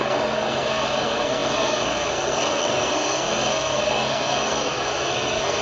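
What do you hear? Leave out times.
Wood lathe running while a turning tool takes light cuts on spinning ash, a steady hiss of shavings over a faint motor hum.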